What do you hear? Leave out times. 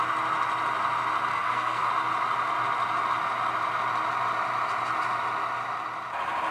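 Sound decoders in HO scale model diesel locomotives playing the engine running sound through the models' small onboard speakers: a steady, hissy engine drone with a faint regular throb underneath.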